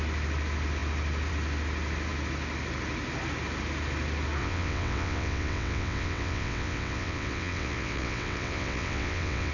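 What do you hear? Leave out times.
Diesel engine of a passenger train standing at the platform, idling with a steady deep hum.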